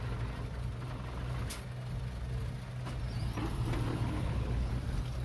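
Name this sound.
heavy machinery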